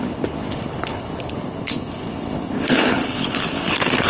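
Two light metallic clicks about a second apart as a sausage is set down on a Firebox stove's steel grill plate, the first with a brief ring. Near the end a plastic bag crinkles.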